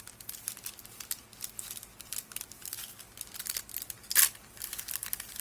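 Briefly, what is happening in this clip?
Small striped paper package being handled and unfolded: crinkling and rustling paper throughout.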